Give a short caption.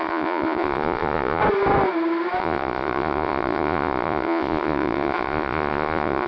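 Brushless motors and propellers of a 250-size FPV racing quadcopter whining steadily, the pitch rising and falling as the throttle changes, recorded loud by the quad's own onboard camera.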